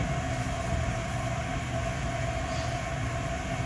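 A steady low background hum with a faint constant tone, unchanging throughout, with no distinct handling sounds.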